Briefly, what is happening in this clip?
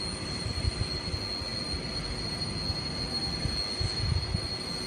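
Steel train wheels squealing on the rails as a passenger train moves slowly.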